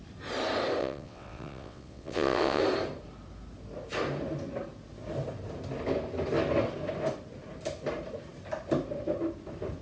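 A latex balloon being blown up by mouth: two long, forceful breaths into it about a half and two and a half seconds in. Then rubbery squeaks and rubbing as the neck of the inflated balloon is stretched and tied into a knot.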